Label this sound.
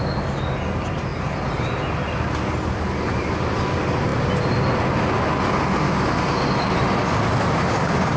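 traffic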